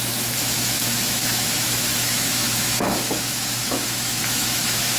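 Fried rice sizzling steadily in a hot stainless steel frying pan. About two and a half seconds in there is a sharp knock, followed by a couple of lighter ones.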